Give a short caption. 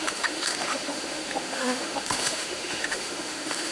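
Knife cutting and trimming fresh bamboo shoots.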